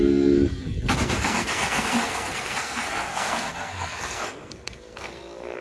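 Motorcycle engine held at a steady high pitch cuts off under a second in. About a second in a loud harsh scrape begins as the back of the bike drags along the asphalt, throwing sparks, for about three and a half seconds before fading into scattered knocks.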